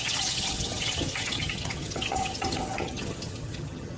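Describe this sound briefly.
Hot oil sizzling in a nonstick kadai as the last pieces of fried chicken are lifted out with a metal spoon, which clinks and scrapes against the pan a few times.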